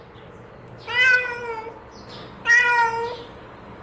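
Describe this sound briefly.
A cat meowing over and over.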